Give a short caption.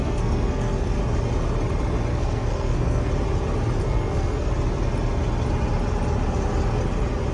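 John Deere 6600 combine running under load while harvesting soybeans, heard from inside the cab: a steady engine and threshing drone.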